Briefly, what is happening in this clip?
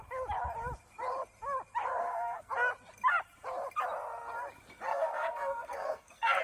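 A pack of beagles baying on a rabbit's track, many voices overlapping. It starts after a quieter spell.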